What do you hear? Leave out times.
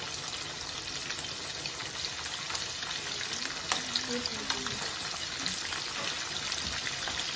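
Chopped poblano peppers sizzling steadily as they fry in hot grease in a skillet.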